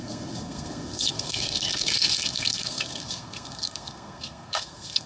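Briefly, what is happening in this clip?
Water splashing and dripping as cleaned crab pieces are washed by hand in a large aluminium pot, with a few sharp clicks in between.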